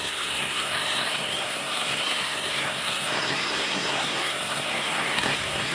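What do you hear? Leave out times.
Corded electric drill running a hole saw through the plastic wall of a water tank, cutting a hole for a 1-inch pipe fitting.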